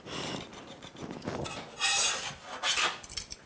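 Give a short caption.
Small metal parts clinking and tapping as a foot is screwed onto a metal precision triangle with a small hex key driver.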